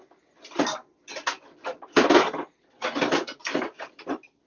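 Kitchen dishes and utensils being handled: a series of short clinks, knocks and scrapes, the loudest a little after two seconds in.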